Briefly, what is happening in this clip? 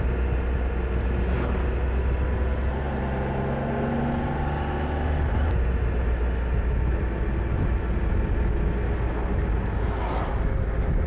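Triumph Trophy 1200SE's inline three-cylinder engine running under way, its pitch shifting a few times, over a steady low wind rumble.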